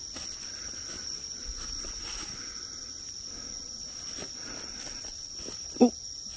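Night insects singing a steady high-pitched trill, with faint footsteps and rustling underneath.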